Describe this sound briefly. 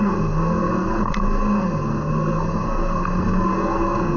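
Mercedes-Benz CLA250e plug-in hybrid at full-throttle kickdown acceleration, heard from inside the cabin.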